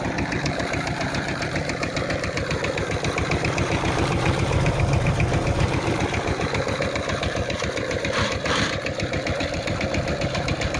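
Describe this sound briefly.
Single-cylinder diesel engine of a two-wheel power tiller idling steadily, with a fast, even knock from its firing strokes.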